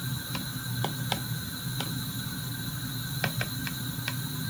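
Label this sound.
budgerigar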